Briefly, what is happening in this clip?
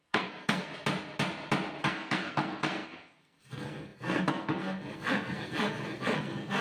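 Claw hammer driving nails through plywood, fixing glued shelves into a cabinet carcass: quick runs of knocks on the wood, stopping and starting several times.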